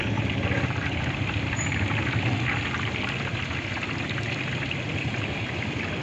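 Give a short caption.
Battered pieces deep-frying in a large karahi of hot ghee, a steady dense sizzle and crackle.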